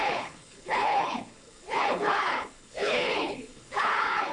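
A crowd shouting in unison, five shouts about one a second: a group counting down aloud together.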